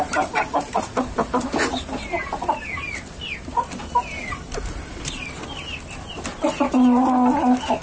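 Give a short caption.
A group of young chickens clucking with many short, high, falling peeps, among sharp taps of beaks pecking.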